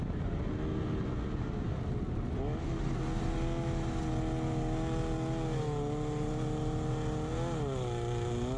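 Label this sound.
car engine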